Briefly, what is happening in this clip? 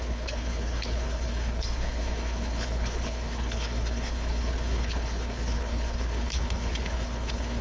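Eating sounds close to a microphone: a man chewing jjamppong noodles, with scattered short, sharp smacks and clicks at irregular intervals, over a steady low electrical hum.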